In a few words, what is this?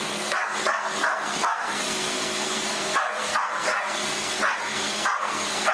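dog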